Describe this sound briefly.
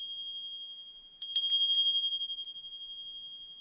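Brass suzumushi furin (Japanese wind chime) ringing with one clear, high tone.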